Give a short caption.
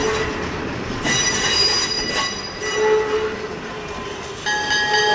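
Yakima Valley Transportation steeple-cab electric locomotive No. 298 rolling past on its track, its steel wheels squealing against the rails in spells of high, steady, ringing tones.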